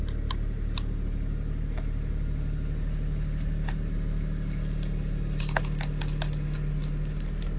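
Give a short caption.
Eurasian tree sparrows pecking mixed seed from shallow plastic trays: small sharp clicks of beaks on the trays and seeds being cracked.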